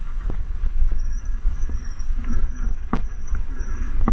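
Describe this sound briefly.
Mountain bike riding down a rough trail: heavy wind rumble on the microphone, with frequent sharp clicks and knocks from the bike rattling over the ground.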